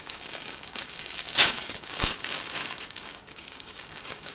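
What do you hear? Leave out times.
Plastic bag of sliced bread crinkling as it is handled and set down on a wooden table.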